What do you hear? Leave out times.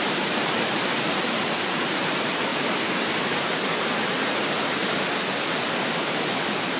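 Steady rush of the Misol-Ha waterfall, an even hiss of falling water, growing slowly a little fainter.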